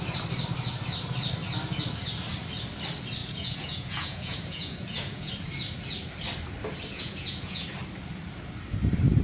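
A small animal calling in a fast series of short, high chirps, each falling in pitch, about four a second, which stop shortly before the end. Near the end a low bump, the loudest sound.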